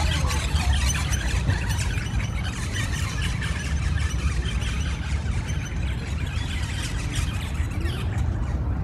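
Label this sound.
ambience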